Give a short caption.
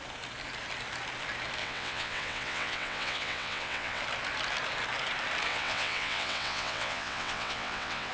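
HO-scale model freight cars rolling along the track, a steady rolling clatter with fine clicks of the wheels on the rails.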